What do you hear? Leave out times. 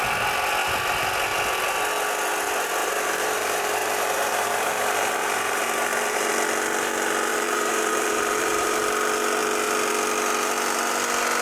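Model vibrating screen (gravel shaker) running.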